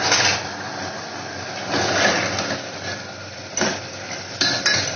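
A metal spoon stirring and scraping mutton keema in an aluminium pressure cooker, with several clinks of metal on the pot. The cooked mince is being fried down (bhuna).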